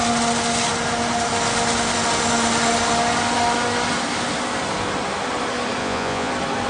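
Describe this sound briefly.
New Holland FX450 self-propelled forage harvester running at working speed while chopping standing maize for silage, with the tractor hauling the silage trolley alongside.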